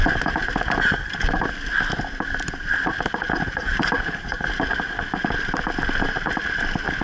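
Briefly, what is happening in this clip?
Mountain bike rolling fast down a bumpy dirt trail: dense, irregular rattling and clattering of the bike over the rough ground, with a steady high-pitched hum underneath and a low rumble.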